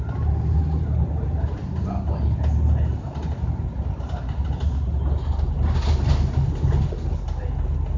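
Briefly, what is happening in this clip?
Bus stop-request bell.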